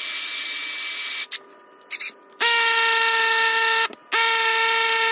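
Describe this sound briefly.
Milwaukee M12 hammer drill, set to hammer mode, boring with a 5/16-inch masonry bit through vinyl plank flooring into concrete. It runs in four bursts with short pauses between them, and the last two are louder with a steady whine.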